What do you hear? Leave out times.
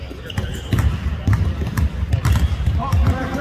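Basketballs bouncing on a hardwood court, a run of irregular thuds from several balls, with voices talking.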